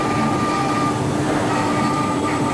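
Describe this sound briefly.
Multi-spindle four-axis CNC router carving jade under water coolant: the spindles run with a steady whine over a constant cutting and grinding noise.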